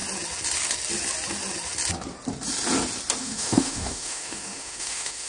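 Meat sizzling over a charcoal barbecue grill, a faint steady hiss with a few sharp crackles. Faint voices murmur in the background.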